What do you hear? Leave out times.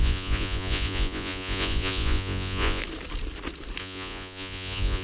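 Mountain bike running fast down a rocky trail: tyres crunching over loose stones, with the bike rattling and clicking over the bumps. A low rumble on the microphone swells louder a few times.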